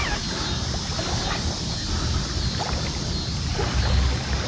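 Steady outdoor noise at the river's edge: a low wind rumble on the microphone with water lapping, and no distinct event.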